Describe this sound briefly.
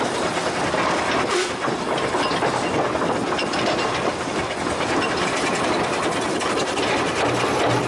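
Narrow-gauge steam locomotive under way, heard from its footplate: a steady hiss of steam over the running noise of the engine and wheels.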